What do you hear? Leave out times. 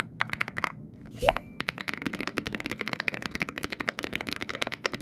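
Fast, continuous typing on mechanical keyboards, a dense run of key clacks with short pauses: first a VARO V87A with Linear Purple switches.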